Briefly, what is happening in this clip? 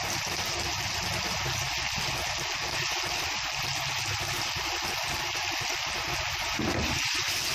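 Flour-dusted chicken kofta balls sizzling as they fry in hot oil in a pan.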